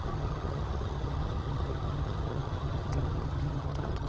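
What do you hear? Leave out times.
Road noise heard from inside a car driving on a wet road: a steady low rumble of engine and tyres with the hiss of tyres on wet asphalt, and a few faint ticks.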